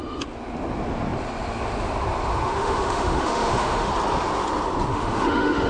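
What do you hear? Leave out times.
Juiced HyperScrambler 2 e-bike riding.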